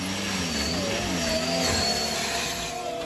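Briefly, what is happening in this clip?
Isuzu Traga pickup's diesel engine labouring as the heavily loaded truck climbs a steep dirt slope.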